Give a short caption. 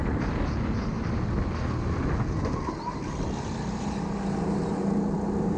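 Go-kart heard on board, running at speed around a track. Its pitch keeps rising and falling as it accelerates on the straights and slows for corners.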